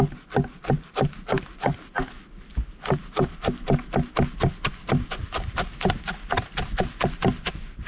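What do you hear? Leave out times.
Knife chopping on a wooden cutting board.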